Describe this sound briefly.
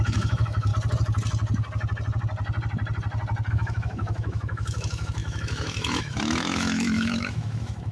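Off-road vehicle engine idling close by, a steady low hum, with a dirt bike engine running out in the field.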